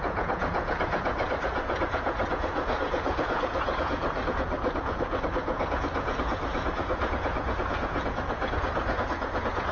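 Polish Px48 narrow-gauge steam locomotive's exhaust chuffing in a quick, steady rhythm of about five beats a second as it pulls its train.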